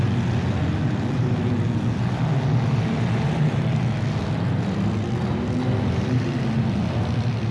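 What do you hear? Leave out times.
Several compact demolition-derby cars' engines running hard and revving, their pitch rising and falling as the cars accelerate and back up, over a continuous din of mixed engine noise.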